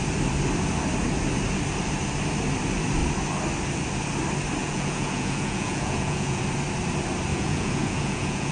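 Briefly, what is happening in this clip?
Automatic rollover car wash running: its rotating brushes and water sprays make a steady hiss over the hum of the electric motors.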